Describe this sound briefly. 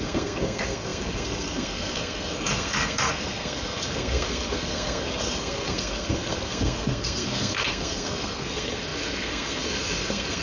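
Sliced pork belly sizzling and bubbling in a wok while a ladle stirs and knocks against the wok.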